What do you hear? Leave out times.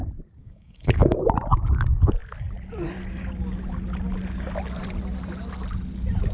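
Sea water splashing and sloshing around a waterproof action camera as it dips in and out of the shallows.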